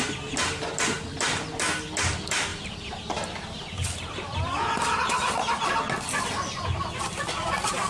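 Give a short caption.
Live chickens clucking in several bursts.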